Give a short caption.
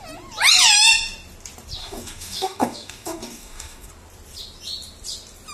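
Indian ring-necked parakeet vocalising.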